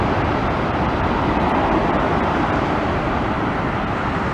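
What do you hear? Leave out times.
Jet engine roar of a Boeing 777 airliner passing low on landing, settling into a steady, slowly fading rumble as it touches down and rolls out.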